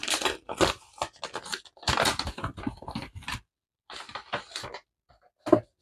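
A sealed paper packet being torn open, then its paper envelopes rustling and crackling as they are pulled out, in short bunches of crackles: in the first second, from about two to three and a half seconds in, and again around four to five seconds in.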